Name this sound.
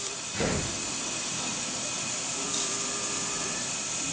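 electrosurgical unit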